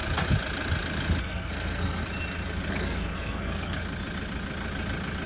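Rear disc brakes of a Toyota Land Cruiser 120 Prado squealing as the vehicle rolls slowly with the brake lightly applied: a thin, high-pitched squeal that starts about a second in and comes and goes in stretches of about a second. The owner puts it down to genuine Toyota rear pads, as new rotors did not cure it. A low engine rumble runs underneath.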